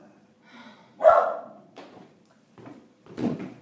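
A dog barking indoors: a few short, separate barks, the loudest about a second in.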